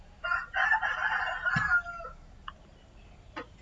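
A faint bird call, about a second and a half long, ending on a falling note.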